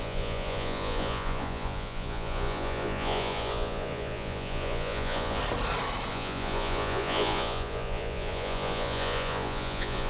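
Steady background rumble and hiss.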